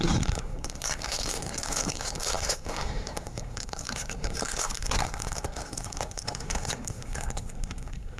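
Trading card pack wrapper crinkling and tearing as it is opened by hand. The crackles come in irregular bursts, loudest at the very start and about four and a half seconds in, and grow fainter near the end.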